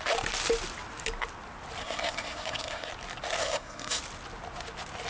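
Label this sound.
auger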